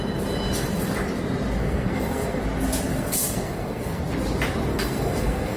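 Steady shop background hum with light rustling from a handheld phone being moved, a few faint short beeps near the start and one sharp click about three seconds in.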